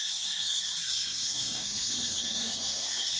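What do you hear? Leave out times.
Steady, high-pitched chorus of insects.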